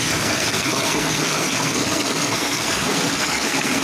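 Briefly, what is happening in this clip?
Water gushing steadily down through a street storm drain grate as the leaves and debris clogging it are cleared.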